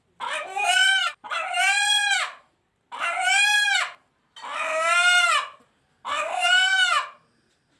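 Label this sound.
rooster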